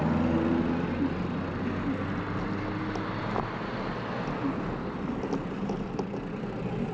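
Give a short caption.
Steady rush of wind on the microphone and road noise while riding along a street.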